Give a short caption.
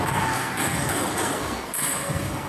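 Table tennis rally.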